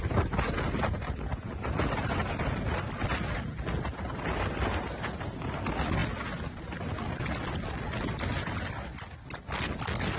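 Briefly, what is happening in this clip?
Strong storm wind from a passing tornado blasting across a phone's microphone: a loud, rough, low rumbling rush.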